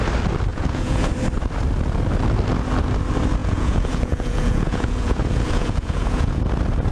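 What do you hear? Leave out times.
Motorcycle engines running at highway speed under heavy wind noise on the microphone.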